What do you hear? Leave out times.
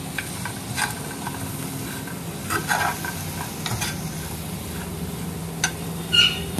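A spatula stirring and scraping poha and chopped vegetables around a frying pan, in irregular strokes, over a faint sizzle of the hot pan.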